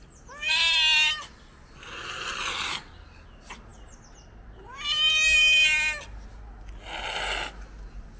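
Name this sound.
cat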